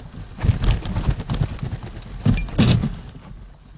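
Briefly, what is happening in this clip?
Mountain bike rolling and rattling over a rough dirt trail.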